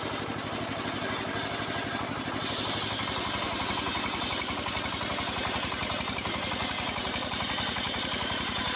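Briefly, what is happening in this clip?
Engine-driven homemade circular sawbench ripping a teak log lengthwise.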